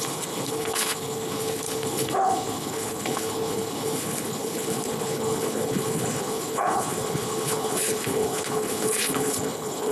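Hands peeling and crinkling plastic wrap off the end of a cardboard shipping tube, with a few sharp crackles, over a steady background buzz.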